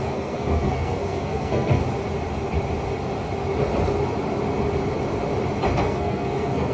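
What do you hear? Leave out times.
Diesel express train running along the line, heard from inside the carriage: a steady engine hum and rolling noise.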